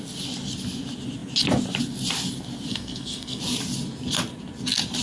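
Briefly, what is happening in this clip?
Pages of a bound paper journal being handled and turned: scattered short paper rustles and taps.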